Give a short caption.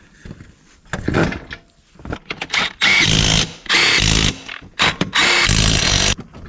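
Front wheel of a Honda TRX 500 quad being refitted and rocked by hand on its hub.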